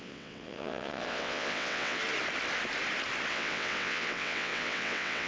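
Stadium crowd applauding. The applause breaks out suddenly about half a second in and then holds steady.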